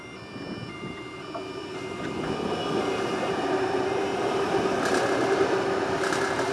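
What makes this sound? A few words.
electric train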